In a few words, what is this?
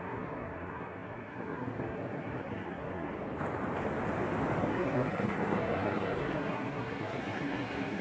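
ocean waves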